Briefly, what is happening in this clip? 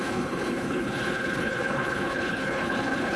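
Steady hum of a Mori Seiki TL-5A CNC lathe standing under power with its spindle stopped, several steady whining tones held over the drone.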